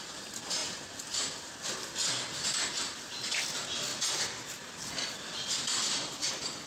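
Dairy cows feeding at a steel headlock feed barrier: green fodder tearing and crunching, mixed with clacks from the metal gates. The short, sharp sounds come about twice a second.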